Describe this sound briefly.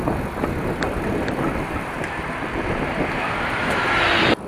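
Steady rushing noise of a fat bike being ridden on city asphalt: wind buffeting the handlebar camera's microphone, mixed with tyre and traffic noise.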